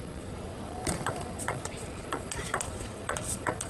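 Table tennis rally: the plastic ball clicks sharply off rackets and table, starting about a second in with the serve. About a dozen clicks follow in a quickening exchange.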